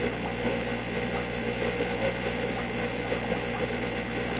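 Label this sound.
machine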